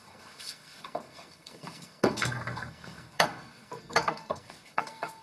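Wooden lattice door being opened and shut, a series of sharp wooden knocks and clatters, the loudest two about two and three seconds in. A thin steady tone comes in over the last two seconds.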